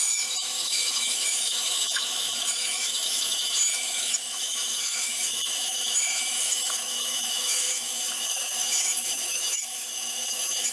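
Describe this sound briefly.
14-inch bandsaw running steadily while its blade cuts a small wooden disc, the blank turned on a circle-cutting jig.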